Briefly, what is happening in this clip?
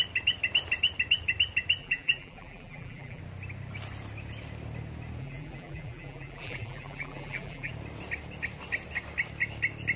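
Outdoor insect chorus: a steady, high-pitched insect drone.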